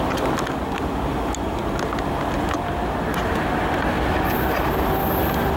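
Tri-Rail commuter train rolling into the station: a steady low engine rumble with irregular sharp clicks from the wheels on the track, and a high hiss that starts about four and a half seconds in.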